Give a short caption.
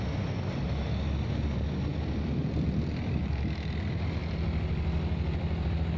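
Engines of wooden river cargo boats running steadily at high throttle as they push through a sluice against a fast current, with the water rushing.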